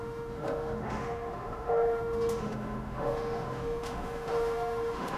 Bielawa, Polen - village bells, voices
Sunday afternoon, Bielawa village bells, pedestrians, children, voices
(Sony PCM D50)